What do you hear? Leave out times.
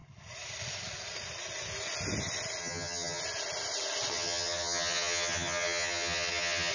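Twin Traxxas Titan 380 electric motors and gearboxes of a radio-controlled tracked snow vehicle running, a busy whirring and grinding with its plastic tracks.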